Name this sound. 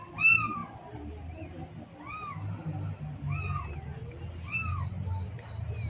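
cat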